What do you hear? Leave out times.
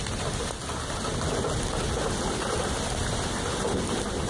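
Steady rain falling, an even hiss dotted with many small ticks of drops landing close by.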